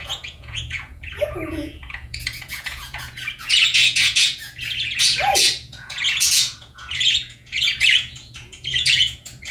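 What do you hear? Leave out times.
Budgerigars chattering and warbling without pause, a dense mix of quick clicks, chirps and squawks.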